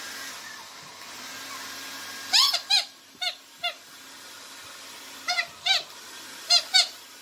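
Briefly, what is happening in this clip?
Maltese puppies yapping.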